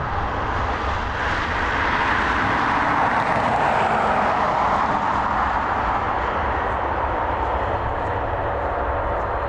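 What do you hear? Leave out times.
Airbus A330 airliner's jet engines running at low taxi power as it taxis past.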